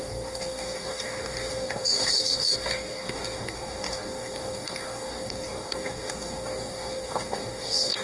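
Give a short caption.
Ragdoll mother cat licking and chewing over her newborn kittens to clean them: soft wet licking.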